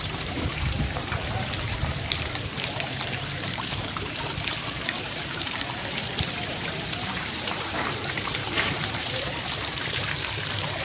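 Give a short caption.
Water from small fountain jets trickling and splashing steadily into a shallow tiled garden pool.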